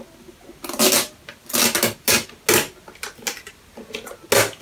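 Snap-on plastic lid being pried off a large plastic bowl: a run of sharp plastic clicks and creaks with plastic rubbing on plastic, the loudest snaps near the end.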